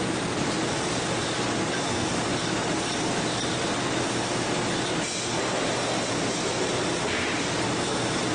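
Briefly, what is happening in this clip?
Loud, steady din of workshop machinery: a dense hiss with a low hum underneath, and a few faint knocks and clinks of metal parts being handled.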